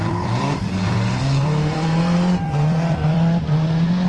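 Engine of a 2-litre rear-wheel-drive banger race car revving up over the first second or so and then held at high revs, with its rear wheels spinning and smoking on the track.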